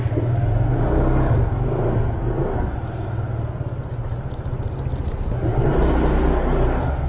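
Aprilia scooter engine running at low speed with a steady low hum, swelling louder about half a second in and again near the end.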